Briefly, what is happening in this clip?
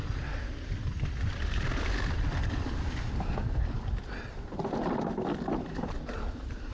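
Mountain bike riding fast down a dry dirt trail: wind rumbling on the camera microphone over the rush of knobby tyres on loose dirt, with scattered clicks and rattles from bumps.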